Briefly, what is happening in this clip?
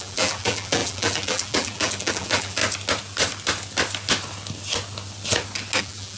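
A tarot deck being shuffled by hand and cards laid down on a table.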